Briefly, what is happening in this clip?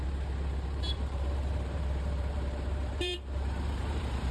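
Motorcycle riding in road traffic: wind buffeting the microphone over a steady engine rumble.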